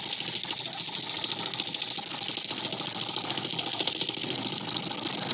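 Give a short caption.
Felt-tip marker scribbling fast across paper: a dense, continuous scratching.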